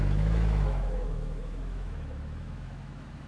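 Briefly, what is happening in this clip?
Nissan Patrol 4x4's engine pulling the SUV slowly along a muddy forest track, its revs rising and falling.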